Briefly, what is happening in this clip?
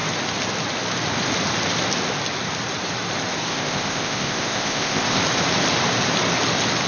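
Heavy rain falling steadily on garden plants, paving and a shed roof, with water pouring off the roof edge: an even, unbroken hiss with faint patter.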